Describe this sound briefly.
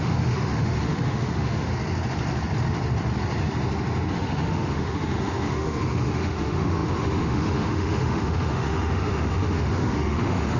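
Lift concrete mixer machine running steadily, its engine and turning drum making a continuous mechanical noise.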